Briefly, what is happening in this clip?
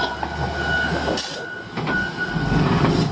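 Diesel engines of a mini excavator and a wheel loader running under load, their note rising and falling with the work. Scattered knocks and scrapes come from a shovel working gravel against a concrete curb.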